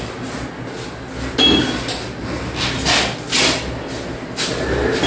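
A few sharp clinks, knocks and scrapes of broken tile, masonry and pipe fragments being handled in a hole in a tiled wall as a cracked pipe elbow is worked out. The loudest, ringing clink comes about one and a half seconds in.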